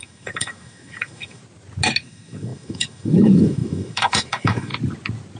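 Irregular light metallic clicks and taps from a hand driver turning the bolts as a gearbox is tightened down onto a valve body, with a brief soft rustle of handling about halfway through.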